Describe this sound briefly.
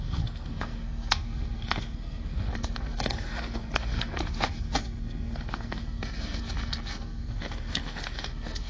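Handling noise: paper crinkling and scattered small clicks and taps of hands working paper and small metal engine parts.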